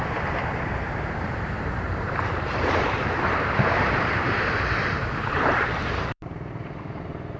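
Wind on the microphone with small waves washing on a coral-rubble shore, a steady rushing noise. It cuts out for an instant about six seconds in and then carries on somewhat quieter.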